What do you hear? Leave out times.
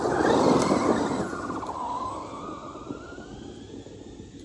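Traxxas Hoss RC monster truck driving past on dirt: its electric motor whines up and down in pitch with throttle over a rush of tyre and gravel noise.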